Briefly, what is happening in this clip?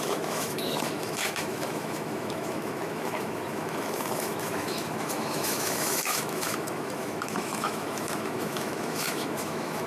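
Hands tearing open and crinkling the wrapping of a small toy building-brick pack: scattered rustles and crackles.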